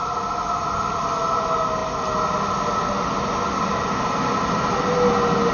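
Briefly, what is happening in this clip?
Electric multiple unit train approaching and passing, its motors giving a whine of several tones that slowly falls in pitch as the train grows louder.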